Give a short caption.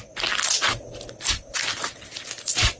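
Hands kneading and squeezing a large mass of glossy slime: irregular wet crackling and sharp popping of trapped air bubbles.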